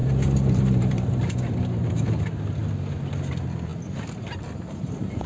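Vehicle engine running with a low hum while the vehicle jolts along a rough dirt road, with scattered rattles and knocks; the engine hum fades out about two and a half to three and a half seconds in.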